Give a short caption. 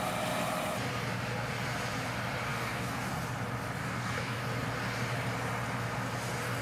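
Deutz-Fahr 5690 HTS combine harvester running while it cuts and threshes barley.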